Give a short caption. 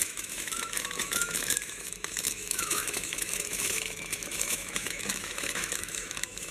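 Clear cellophane gift wrapping crinkling and rustling as it is handled and opened by hand.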